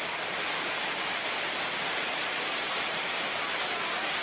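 Steady, loud rushing hiss that holds even throughout, with no breaks or changes.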